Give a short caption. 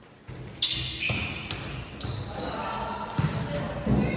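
A volleyball being struck again and again in an echoing gym hall during rallies: sharp slaps and thuds of ball on hands and floor, with players shouting and calling between hits.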